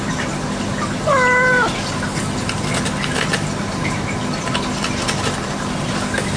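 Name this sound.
cat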